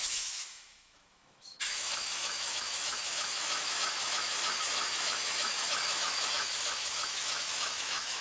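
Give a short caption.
Compressed air hissing through a small model steam engine's cylinder and valve as it is run on air.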